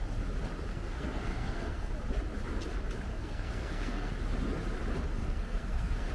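Seaside outdoor ambience: a steady wash of wind and gentle surf, with wind rumbling on the microphone and a few faint ticks.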